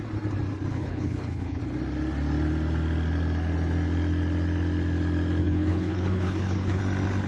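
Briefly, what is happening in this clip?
Yamaha Kodiak 450 ATV's single-cylinder four-stroke engine running under way, its speed rising and easing off several times as the throttle changes.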